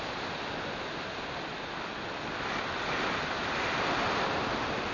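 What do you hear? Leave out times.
Airflow rushing over the microphone of a camera mounted on a hang glider in flight: a loud, steady rush of wind that swells louder several times.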